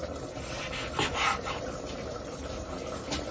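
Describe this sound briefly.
Kitchen knife slicing mushrooms on a wooden cutting board: irregular knife knocks and scrapes on the board.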